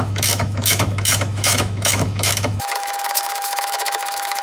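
Screwdriver scraping and clicking against the plastic and metal at the back of a steering wheel, in short strokes about two or three a second. About three seconds in the sound changes abruptly to a faint steady tone with rapid light ticking.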